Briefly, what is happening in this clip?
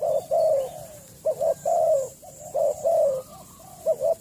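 Spotted dove cooing over and over: short low coos in quick runs.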